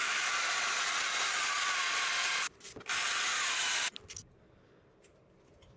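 Power drill boring into the cast-iron exhaust manifold of a 12-valve Cummins diesel, run in three spells with short pauses, then stopping about three and a half seconds in, after which there are only a few faint ticks.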